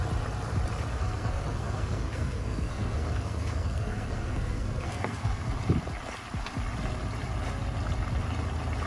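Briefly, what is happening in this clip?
Squid adobo simmering in a nonstick wok: its sauce bubbles steadily over a low, even hum.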